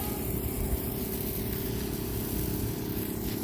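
Steady low mechanical hum with a constant pitch, from a motor or engine running.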